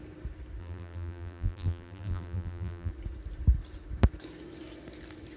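Cats eating small fish off a steel plate: wet chewing with irregular clicks and knocks of teeth and plate, busiest in the middle and sharpest about four seconds in, over a steady low hum.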